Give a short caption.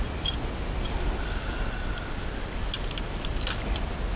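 Scattered faint clicks and ticks as a landed bass and the lure in its mouth are handled, over a low steady rumble.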